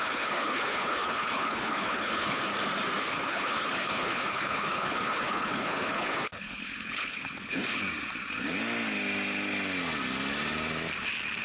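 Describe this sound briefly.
Honda CBR1000RR Fireblade inline-four motorcycle engine heard under heavy wind noise rushing past the microphone at speed.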